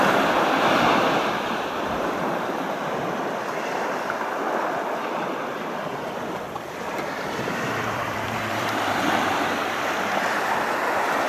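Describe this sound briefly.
Sea waves breaking and washing up the beach, rising and falling in repeated surges, with wind on the microphone.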